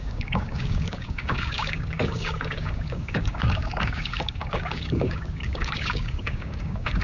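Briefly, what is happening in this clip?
Wind buffeting the microphone, with small waves slapping against a drifting kayak hull in scattered short splashes and knocks.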